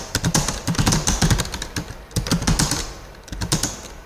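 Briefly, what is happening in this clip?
Typing on a computer keyboard.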